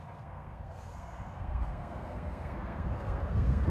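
Wind buffeting an outdoor microphone: an uneven low rumble that swells in gusts and grows louder in the second half.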